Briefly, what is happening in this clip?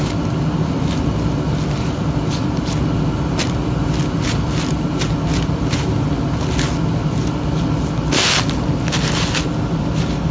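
Steady low room hum with scattered soft crackles and rustles of tissue paper.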